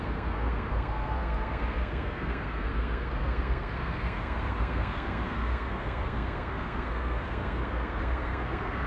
Central Area, Cluj-Napoca, Rumänien - Cluj, street crossing
At a street crossing of one of the central city main roads of Cluj. The sounds of traffic and people passing by. At the end in the distance the church bells of the nearby catholic church.
international city scapes - topographic field recordings and social ambiences